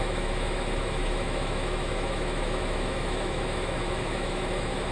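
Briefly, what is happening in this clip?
Steady engine and road noise heard from inside a moving car.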